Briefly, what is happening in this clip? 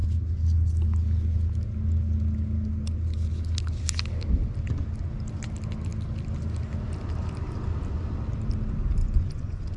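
A cat licks a squeeze-tube lickable treat, giving faint wet clicks and smacks, over a steady low rumble.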